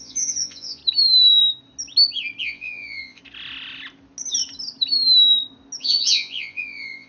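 Red munia (red avadavat, strawberry finch) calling: high, thin whistled notes that slide downward, in two similar phrases about four seconds apart, each ending in a short hiss.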